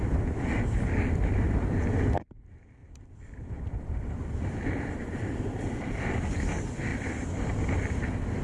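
Strong wind buffeting the camera microphone, a steady rush heaviest in the low end. About two seconds in it cuts off abruptly for about a second, then builds back.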